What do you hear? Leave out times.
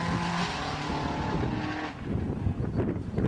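Subaru Impreza WRC rally car's turbocharged flat-four engine at full throttle, revving up and changing gear several times as it accelerates away at speed.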